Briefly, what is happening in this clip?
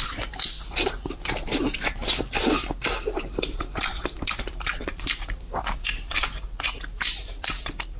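Close-miked chewing of braised pork belly.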